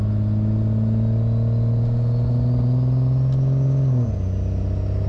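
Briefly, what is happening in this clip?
Dodge Ram's 5.9 Cummins turbo diesel pulling hard in first gear, heard inside the cab, its pitch climbing slowly.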